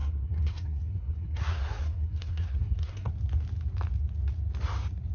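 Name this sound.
chalk crushing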